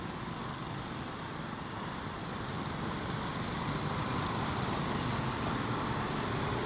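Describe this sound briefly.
Diesel locomotive engine running as the light engine approaches, growing steadily louder, over the idling of motorcycles waiting at the crossing.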